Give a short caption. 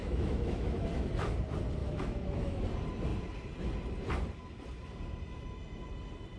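New York subway train of R188 cars pulling into an elevated station. The steel wheels give a loud rumble with repeated clacks on the rail joints as the cars pass.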